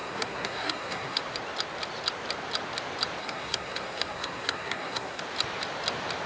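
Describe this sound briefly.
Clockwork mechanism of a time-lapse panning timer ticking steadily and rapidly as it slowly turns the camera, over a steady background hiss.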